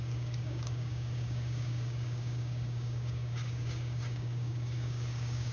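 A steady low hum over a faint hiss, with a few light clicks of a spatula against the pan as mango purée is poured into the simmering mixture.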